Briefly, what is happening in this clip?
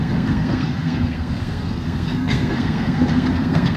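Freight wagons of a container train rolling past at a steady pace: a continuous low rumble of wheels on rail, with scattered clicks and clacks from the wheels.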